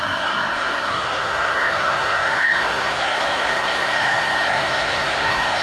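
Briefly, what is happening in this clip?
Vacuum cleaner universal motor speeding up as its Variac knob is turned up.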